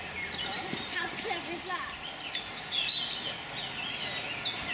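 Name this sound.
steam locomotive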